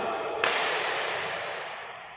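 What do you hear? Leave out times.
Men's voices talking or calling out in a large, echoing hall.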